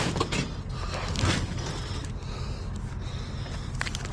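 Cardboard rustling and scraping, with a few sharp clicks of metal pipe fittings knocking together, as a box of them is handled; a steady low rumble runs underneath.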